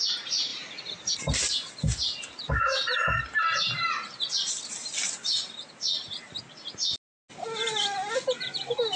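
Young chicks peeping with high, short cheeps, and a mother hen clucking in short, repeated low notes near the end. A few muffled thumps about one and a half to two and a half seconds in.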